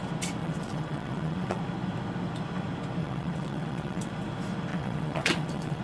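Crab shells being cracked and picked apart by hand and teeth: a few scattered small clicks and cracks, the sharpest about five seconds in, over a steady low hum.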